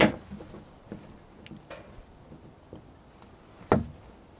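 Small clicks and ticks of a blade cutting into a dry, hard goldenrod gall against a plastic truck-bed liner, with a sharp click just after the start and another near the end.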